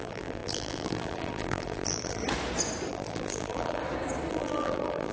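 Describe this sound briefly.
Badminton rally: a few sharp racket strikes on the shuttlecock and shoes squeaking on the court floor. A chatter of voices echoes in the large hall behind it.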